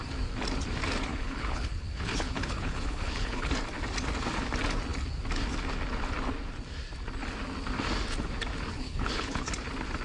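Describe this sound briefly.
Mountain bike descending a loose, dry dirt trail at speed: wind buffeting the helmet or bar microphone, tyres rolling and skidding over loose dirt, and the bike rattling and knocking over bumps.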